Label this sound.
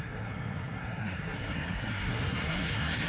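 wind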